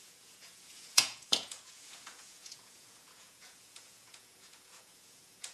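Two sharp clicks about half a second in, a moment apart, then light scattered ticks from handling a motorcycle helmet and small plastic headset parts.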